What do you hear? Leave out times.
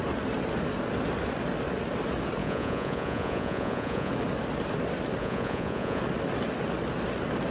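A steady, even rain-like hiss, unchanged throughout, with no separate knocks or clicks standing out.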